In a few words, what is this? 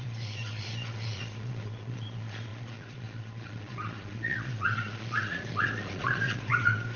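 dog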